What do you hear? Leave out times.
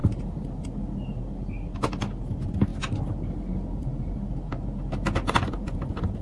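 Scattered light clicks and taps of a small screwdriver and screws on the plastic bottom cover of an MSI GP63 Leopard laptop as the cover screws are driven back in.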